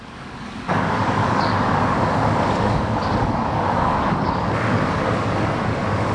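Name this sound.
traffic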